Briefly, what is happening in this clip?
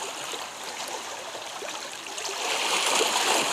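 Small sea waves washing against boulders and a pebble shore.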